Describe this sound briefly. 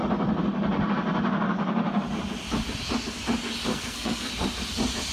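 Steam locomotive working hard as it passes close.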